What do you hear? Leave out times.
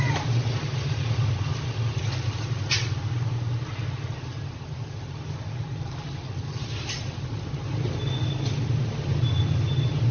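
A steady low hum throughout.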